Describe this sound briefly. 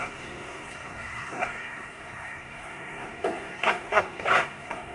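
A steel spoon stirring chopped onions in a nonstick kadhai, with irregular scrapes and taps against the pan over the faint sizzle of the onions frying in oil and butter on a medium flame.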